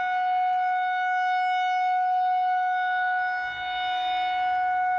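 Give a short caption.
Federal Signal 2001-SRNB rotating electromechanical siren sounding a steady alert tone at one pitch.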